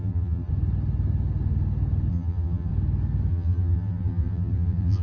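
A steady low rumble with no distinct events over it.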